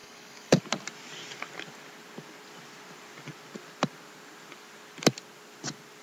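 Suppressed spring-powered Smith & Wesson airsoft pistol shooting: a handful of sharp snaps, the loudest about half a second in and others around three and a half and four and a half seconds in, with softer clicks and knocks between them.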